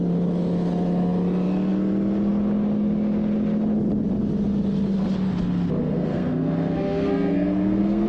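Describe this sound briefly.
Sport motorbike engine running at steady road speed, heard from the rider's seat.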